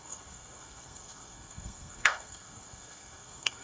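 A grilled crab-leg shell snapped by hand: one sharp crack a little after two seconds in and a fainter click near the end. Crickets trill steadily throughout.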